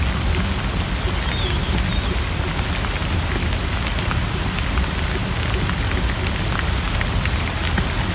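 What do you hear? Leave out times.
Light rain falling, a faint even hiss.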